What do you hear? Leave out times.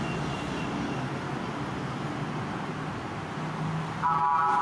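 Steady traffic noise.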